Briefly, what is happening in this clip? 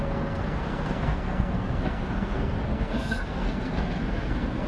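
Tatra T5C5 trams running along street track with heavy low rumble and wheel noise, and a faint motor whine that drifts in pitch. Road traffic runs underneath.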